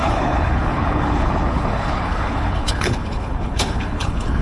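6x6 military wrecker's engine idling, a steady low rumble, with a few light clicks about three to four seconds in.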